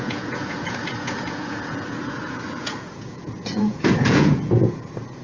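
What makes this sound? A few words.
heat gun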